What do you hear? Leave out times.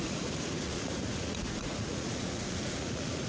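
Mountain stream water rushing steadily.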